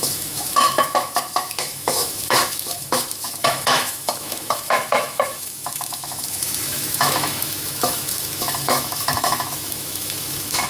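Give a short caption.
Wooden spatula scraping and tapping a nonstick pan in quick runs of strokes while beaten eggs sizzle in oil as they are scrambled.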